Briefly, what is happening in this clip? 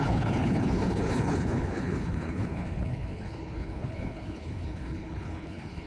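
Covered hopper cars of a BNSF grain train rolling past close by: steel wheels rumbling and clacking over the rails.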